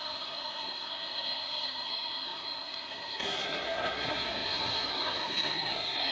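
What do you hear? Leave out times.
Class 66 diesel locomotive's two-stroke V12 engine running at idle.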